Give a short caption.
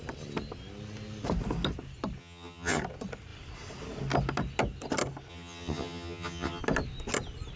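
Hammer blows on a steel drive rod, driving a cabled earth anchor into the ground.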